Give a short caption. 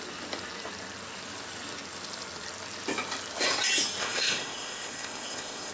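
Chicken pieces and bell peppers sizzling in a pan while a wooden spatula stirs them, scraping against the pan.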